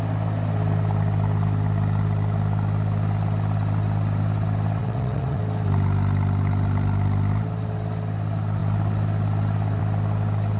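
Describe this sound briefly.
LTMG LTE20 mini excavator's Kubota diesel engine running while the boom and thumb lift and place a log. Its note steps up and down several times with the hydraulic load.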